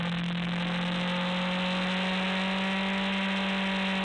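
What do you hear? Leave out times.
Honda CBR1000RR inline-four engine at high revs under full throttle.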